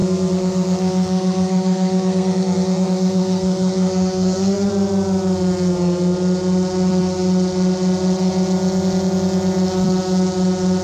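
GoPro Karma quadcopter's electric motors and propellers buzzing steadily as it lifts off and hovers, with a fast pulsing beat. The pitch rises briefly about four and a half seconds in, then settles back.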